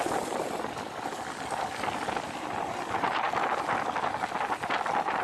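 Wind rushing over the microphone on a moving motorcycle, a steady buffeting that flutters more in the second half, with the motorcycle's engine running underneath.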